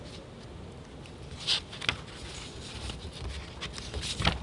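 A pause in a speech picked up by podium microphones: faint room hum with a few brief soft noises, about two seconds in and again near the end.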